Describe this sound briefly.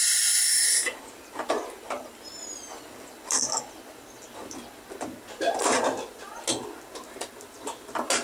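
Scattered sharp plastic clicks and knocks from handling a washing machine's plastic water inlet solenoid valve.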